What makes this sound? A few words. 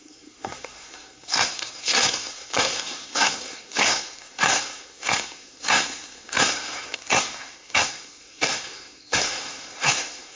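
crunching strokes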